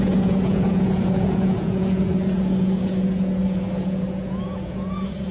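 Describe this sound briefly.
A motor vehicle passing.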